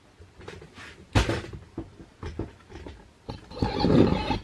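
A magnetic-base dial indicator stand being moved about on a metal plate. There is a sharp knock about one and a half seconds in, a few small clicks, then a longer scraping rustle near the end.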